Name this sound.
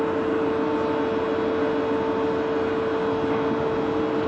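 ship engine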